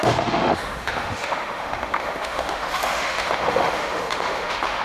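Ice hockey skates scraping and gliding on rink ice as a continuous hiss, with sharp clicks of sticks and puck now and then and a louder knock right at the start.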